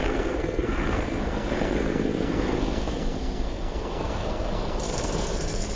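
CH-146 Griffon search-and-rescue helicopter flying low overhead, its rotor and turbine making a steady loud noise mixed with the rush of its downwash over the water, as it passes and moves away.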